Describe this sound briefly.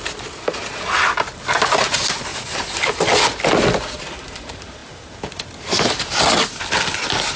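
Paper and packaging of a stationery kit being handled: crinkling and rustling as sticker sheets are sorted, with scattered sharp clicks, coming and going in spells.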